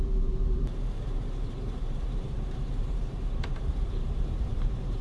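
Vehicle engine running with a low, steady rumble, heard from inside the cab. A single light click about three and a half seconds in.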